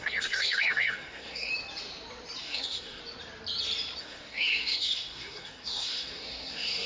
annual exhibition in the glasshouse of the Botanical Garden.